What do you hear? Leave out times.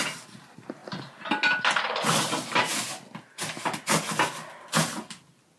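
Close rubbing and knocking on a phone microphone as the cat's fur brushes against it.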